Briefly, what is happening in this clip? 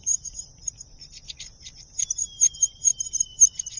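Nestling birds begging with rapid, high-pitched cheeping over a steady high trill.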